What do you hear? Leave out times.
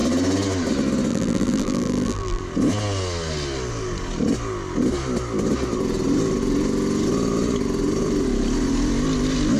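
Dirt bike engine running under throttle, its pitch rising and falling as the rider rolls the throttle on and off, with brief dips in the note several times.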